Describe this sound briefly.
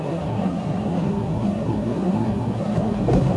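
Cabin noise inside a coach bus at highway speed: a steady engine and road drone.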